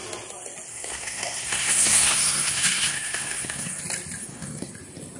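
Plarail Advance 0 Series Shinkansen toy train running on plastic track, its small battery motor whirring and its wheels clattering. It grows louder to a peak about one and a half seconds in as it comes close, then fades as it moves away.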